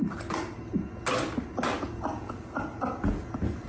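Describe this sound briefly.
A cat nosing and pushing a small bag of food around its bowl stand: irregular crinkles, taps and knocks, a dozen or so.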